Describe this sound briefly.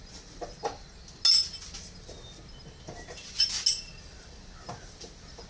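Ratchet wrench and socket working the two bolts of the engine torque strut (engine support rod) on a Toyota Sienna.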